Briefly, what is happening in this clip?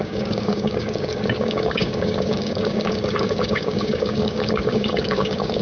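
Thick pot roast gravy boiling in a multi-cooker pot, a steady stream of small bubbling pops over a soft hiss, with a faint steady hum underneath.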